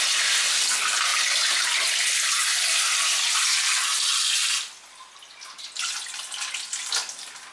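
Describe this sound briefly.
Tap water running into a stainless-steel sink and splashing over raw chicken pieces being rinsed by hand.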